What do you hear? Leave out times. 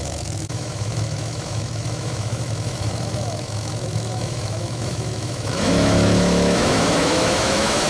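Supercharged Pro Mod drag car engine.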